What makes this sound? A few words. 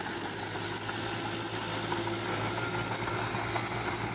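bulldozer engine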